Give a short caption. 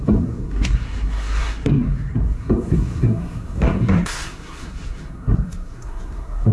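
Irregular knocks, clunks and scrapes of metal parts being handled and shifted into place under a car while a driveshaft is fitted.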